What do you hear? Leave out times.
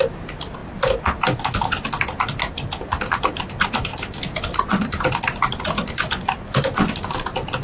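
Fast, continuous typing on a Razer DeathStalker V2 Pro low-profile keyboard with linear (red) switches: a dense stream of key clacks.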